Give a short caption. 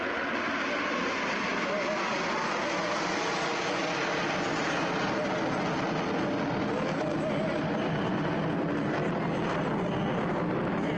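Steady jet noise from a formation of Aermacchi MB-339 trainers, single-engine Rolls-Royce Viper turbojets, flying past.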